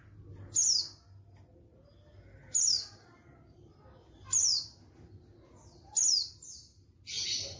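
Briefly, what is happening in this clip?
Female white-eye (pleci) calling.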